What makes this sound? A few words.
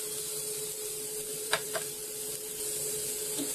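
frying food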